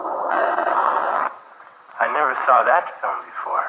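Tinny, radio-filtered sound: a burst of static-like noise for about a second and a half, then a voice speaking through the same narrow, telephone-like filter.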